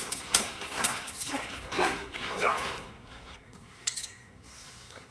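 Thin steel smallsword blades clicking and clashing in quick exchanges, with the fencers' short grunts of effort, for about three seconds; after that it quiets to a few isolated clicks.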